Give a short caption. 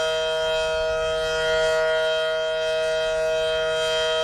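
Single-phase Federal Signal SD-10 warning siren winding up.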